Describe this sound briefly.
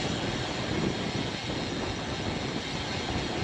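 Wind rushing over an action camera's microphone on a road bike moving at speed.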